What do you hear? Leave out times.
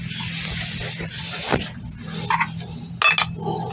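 Tippe top spinning on a non-stick frying pan: a faint scraping whir from its tip on the pan.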